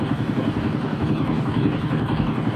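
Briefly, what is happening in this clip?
Boat engine running steadily under way, with a fast, even throb.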